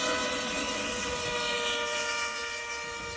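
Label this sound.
tonal drone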